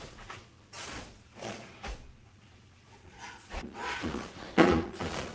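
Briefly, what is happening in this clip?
Footsteps crinkling and rustling on plastic dust sheets laid over the floor, in an irregular walking rhythm.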